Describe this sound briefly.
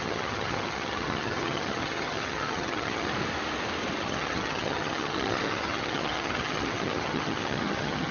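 Steady rush of heavy surf breaking, with the engine of a motorised outrigger fishing boat running low underneath.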